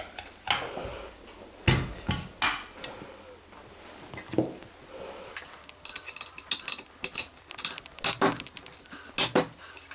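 Light metallic clicks and rattles of a Vityaz-SN submachine gun and its handguard parts being handled on a bench, with a few sharp clacks near the end as the B-19N upper handguard is pressed into place on top.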